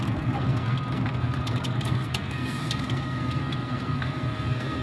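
A small vehicle running steadily while it drives along, heard from on board: a constant low engine hum with a thin steady whine above it, and light clicks and rattles from the vehicle's body.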